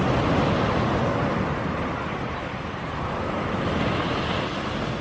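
Waves breaking and washing up a sandy beach: a steady rush of surf that swells near the start and again about three and a half seconds in.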